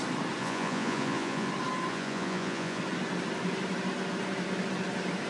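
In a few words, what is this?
printer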